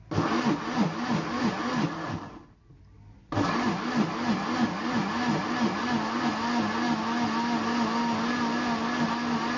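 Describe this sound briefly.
Electric countertop blender chopping a jar of leaves and water.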